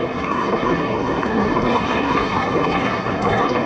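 Waterfall and rushing stream water, a steady, dense rush, played back from a video through a hall's loudspeakers.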